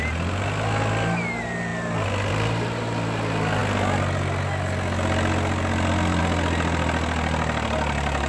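Preet 955 tractor's diesel engine working hard through a wheelie stunt, its pitch shifting up and down as the rear wheels dig and spin in loose dirt.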